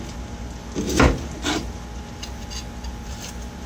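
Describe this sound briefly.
Kitchen knife knocking and scraping on a cutting board while the dry papery skins are peeled off small whole onions: a few sharp knocks.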